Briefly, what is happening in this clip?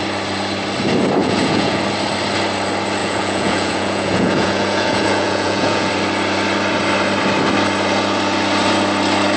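Large articulated tractor's diesel engine running steadily under load, towing a disc harrow, with a thin high whine and occasional knocks from the implement.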